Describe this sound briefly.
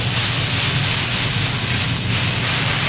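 Kimchi fried rice sizzling on a hot teppanyaki steel griddle, with metal spatulas scraping and chopping through the rice against the plate.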